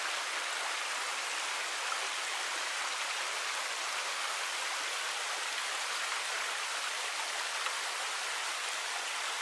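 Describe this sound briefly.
Steady rushing of a mountain stream flowing over rocks: an even water noise that holds level throughout, with a few small clicks scattered through it.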